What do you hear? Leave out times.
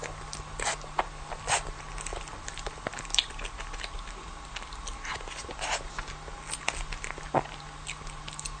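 Close-miked mouth sounds of eating a soft taro-paste cream cake from a spoon: wet smacks and chewing, heard as many scattered irregular clicks over a steady low hum.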